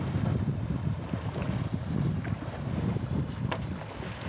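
Heavy splashing and churning of shallow water as several men wade and thrash through it with their hands and bamboo sticks. There is a single sharp click about three-quarters of the way through.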